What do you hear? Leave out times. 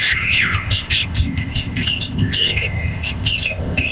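13-day-old Eurasian blackbird nestlings begging, a dense chorus of high, rapid chirps.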